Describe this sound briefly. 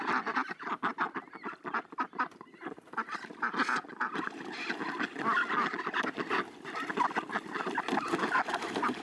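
A group of domestic ducks quacking rapidly, many calls overlapping.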